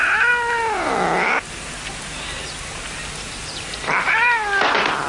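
Domestic cat meowing twice: a long drawn-out meow that rises and then falls in pitch, then a shorter meow about three and a half seconds in.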